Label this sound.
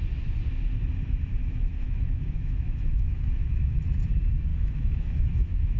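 bus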